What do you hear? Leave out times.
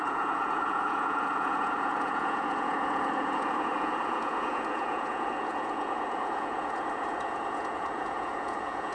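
Gauge 1 model diesel locomotive and its passenger coaches rolling past on metal garden-railway track.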